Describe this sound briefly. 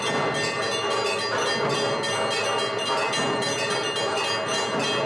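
Temple bells ringing fast and without a break during the mahapuja, over steady held tones.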